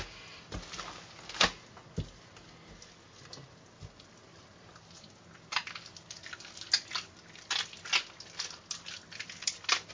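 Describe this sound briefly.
A large mass of mixed slime and putty loaded with foam beads being kneaded and squeezed by hand, giving irregular wet crackling and popping.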